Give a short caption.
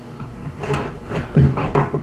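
Wiring harness and plastic connectors being handled on a wooden workbench.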